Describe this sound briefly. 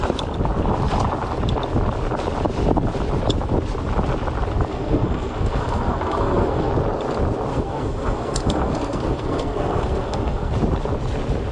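Wind buffeting the microphone and mountain bike tyres rolling over a dirt trail while riding, a steady rushing noise with occasional sharp clicks and rattles from the bike over bumps.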